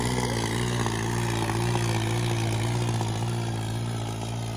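New Holland 3630 tractor's three-cylinder diesel engine running hard under heavy load, dragging a disc harrow through ploughed soil. The engine note holds steady and eases slightly near the end.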